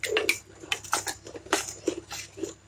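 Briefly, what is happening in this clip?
Steel spoon stirring liquid gravy in a stainless steel pot, clinking and scraping against the pot's sides in quick, irregular strokes.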